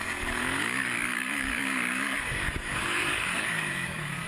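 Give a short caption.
Suzuki motocross bike engine revving hard and easing off over and over, its pitch rising and falling as the rider accelerates around the dirt track, heard close up from a rider-mounted camera.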